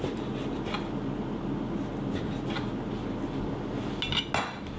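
Chef's knife cutting pancetta on an end-grain wooden cutting board: a few light taps of the blade, then near the end a louder scrape and a sharp knock as the blade sweeps across the board.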